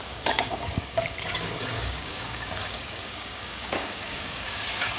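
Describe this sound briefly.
Fish frying in hot oil in a kadai on a gas stove: a steady sizzle.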